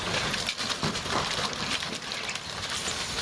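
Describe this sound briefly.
A semi-trailer truck and the tow truck hitched to it crashing and tumbling down a snowy slope, an irregular rumbling, crackling noise with many short knocks.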